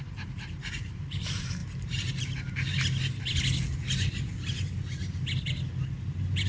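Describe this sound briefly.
A dog panting: a long run of quick, short breaths over a low rumble.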